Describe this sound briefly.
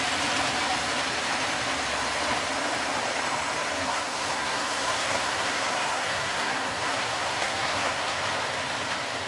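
OO gauge model train running on the layout: a steady mechanical rumble and hiss.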